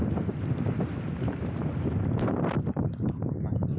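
Wind buffeting a phone's microphone, with crackling rustles as the phone is handled and turned, the loudest about two and a half seconds in.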